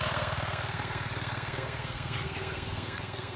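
A small engine running steadily with an even, rapid pulse, slowly growing fainter.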